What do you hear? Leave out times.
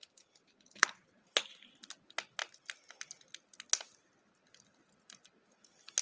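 Wood fire burning in a steel mesh fire pit, crackling with irregular sharp pops and snaps, a few much louder than the rest.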